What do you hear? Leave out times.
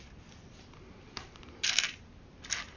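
Small Lego-compatible plastic bricks clicking and clattering as they are picked through in a pile and pressed together.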